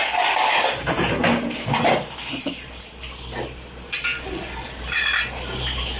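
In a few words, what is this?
dishes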